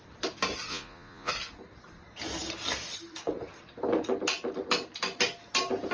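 A metal spoon clinking and scraping against steel plates and bowls while eating: irregular sharp clicks, a short scrape, and a few brief metallic rings.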